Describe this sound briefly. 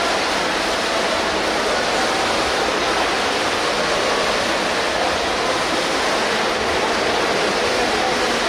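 Steady wash of splashing from several swimmers doing butterfly in an indoor pool hall, with voices from around the pool mixed in.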